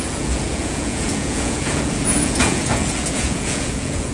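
Train running across a steel truss bridge, heard from inside the carriage: a steady rumble of wheels on the rails, with a few faint clicks in the middle.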